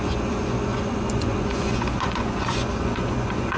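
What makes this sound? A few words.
plastic model parts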